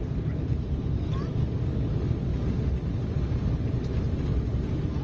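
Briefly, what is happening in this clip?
Steady low rumble inside an Embraer 190 cabin during the landing rollout: the jet's engines and the wheels on the runway, heard through the fuselage with the wing spoilers raised. Faint voices are heard under it.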